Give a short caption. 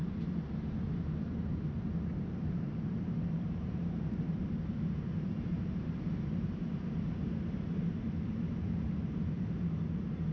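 Steady low rumble of city street ambience, an even hum of distant traffic and urban noise.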